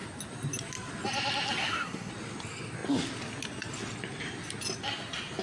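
A goat bleating, one quavering call about a second in, with a short louder sound about halfway through and faint scattered clicks.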